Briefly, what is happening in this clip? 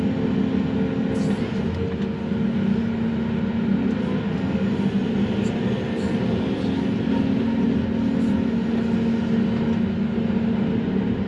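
Volvo excavator's diesel engine and hydraulics running steadily, heard from inside the cab while the grapple works brush. Its pitch shifts slightly now and then as the hydraulics take load, with a few faint clicks.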